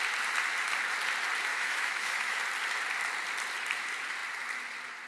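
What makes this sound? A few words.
audience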